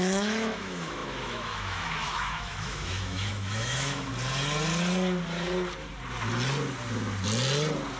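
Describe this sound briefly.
A car engine revved hard again and again.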